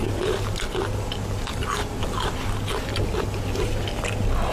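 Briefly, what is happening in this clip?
Close-miked eating of braised meat: wet chewing, lip smacks and small clicks from the mouth.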